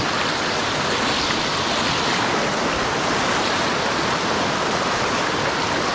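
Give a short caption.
White-water river rapid: water rushing and churning over rocks close to the microphone, a steady, full noise.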